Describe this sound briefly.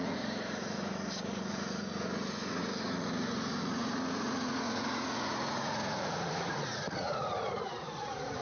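A tractor-pulling machine's engine at full throttle.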